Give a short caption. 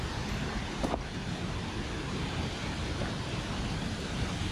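Rushing waterfall, a steady roar of falling water that grows slowly louder as it is approached.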